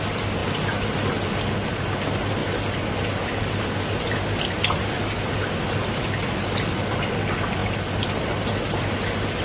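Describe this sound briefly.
Steady rain falling on leaves and wet stone steps, with many sharp individual drop hits.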